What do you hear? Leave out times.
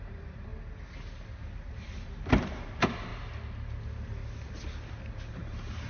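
Four sharp knocks or bumps.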